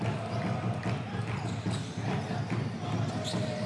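Basketball being dribbled on a hardwood court, a series of sharp bounces over the steady low background noise of a crowd in an indoor arena.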